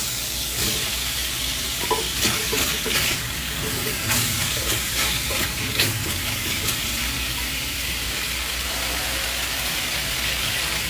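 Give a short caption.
Food sizzling as it fries in a pan, with irregular clicks and scrapes of stirring throughout.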